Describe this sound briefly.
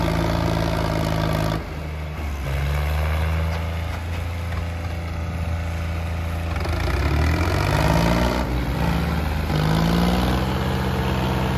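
Diesel tractor engines of a Sonalika and a New Holland 3630 running hard under load as the two chained tractors pull against each other. The engine note holds steady.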